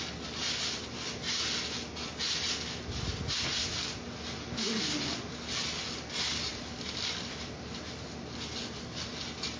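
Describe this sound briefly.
Backyard trampoline bouncing.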